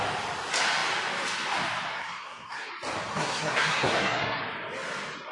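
Ice hockey play in an indoor rink: skate blades scraping the ice, with several sudden sharp scrapes and thuds from skates, sticks and puck.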